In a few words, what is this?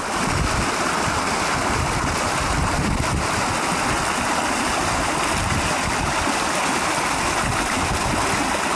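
waterfall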